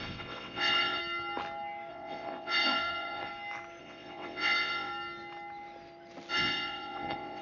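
A church bell tolling: four strikes about two seconds apart, each ringing on so that the hum carries through between strikes.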